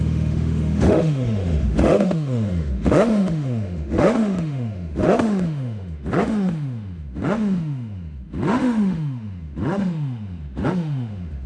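Suzuki Hayabusa Gen3 1340 cc inline-four running through a newly fitted SC-Project exhaust: idling, then blipped about half a second in and again roughly once a second, each rev climbing sharply and falling back toward idle, about eleven times.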